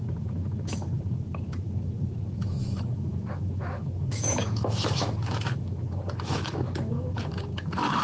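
Light scrapes and knocks of a hand tool working at a semi truck's steer-wheel hub cap, with a sharper knock about halfway and a louder clatter near the end, over a steady low hum. The sound cuts off suddenly near the end.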